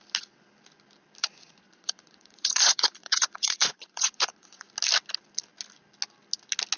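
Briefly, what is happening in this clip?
A trading-card pack wrapper crinkling and tearing open, with cards being handled.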